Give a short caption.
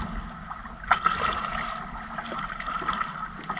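Sea water sloshing and splashing against the hull of a small outrigger boat over a steady hum, with a few light knocks.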